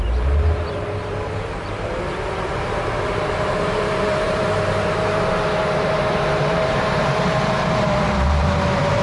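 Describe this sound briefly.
Volvo L60E wheel loader's diesel engine working on a maize silage clamp: it revs up, runs steadily at high revs and grows loudest as the loader comes down off the clamp and passes close by.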